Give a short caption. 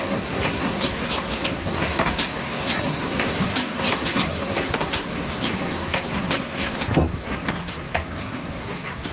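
Automatic board book binding machine running: a steady mechanical hum and hiss, with frequent clicks and knocks from its moving parts.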